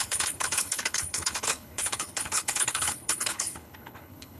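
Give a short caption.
A wooden torsion ballista being spanned with a hand lever, its drawing mechanism giving rapid trains of sharp clicks like a ratchet and pawl.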